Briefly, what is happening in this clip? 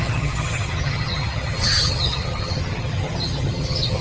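Outdoor ambience: scattered short high chirps of small birds over a thin steady insect tone, with a low rumble underneath.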